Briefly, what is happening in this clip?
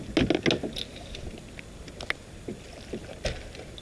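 Water splashing and slapping against a plastic kayak hull as a hooked small king mackerel thrashes at the surface beside it, in bursts, with scattered clicks and knocks from the boat and rod.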